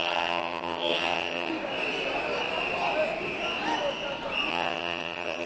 Taranto, Italy - Rally against industrial pollution
Public rally against the pollution created by the ILVA steelworks and ENI petrochemical plant and its link with the rising cases of cancer among the population. The two factories occupies an area that is approximately twice the one occupied by the nearby city of Taranto. This rally was one of the firsts after years of silent witnessing.
Recorded with Zoom H4N
Taranto TA, Italy, 27 April 2008